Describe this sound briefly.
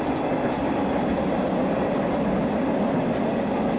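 Sanriku Railway diesel railcar running steadily, heard from inside the car: a constant engine and running drone with wheels on the rails and faint clicks from the track.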